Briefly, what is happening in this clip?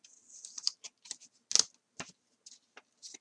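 Trading cards being handled on a tabletop.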